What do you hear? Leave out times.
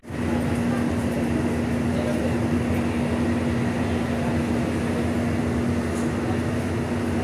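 Inside a King Long XMQ6871CY bus: the steady hum of the engine and air conditioning.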